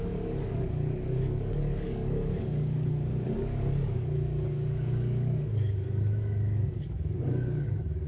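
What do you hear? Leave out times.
Polaris RZR side-by-side's engine running at low revs as it crawls over rocks, its pitch rising and falling with the throttle.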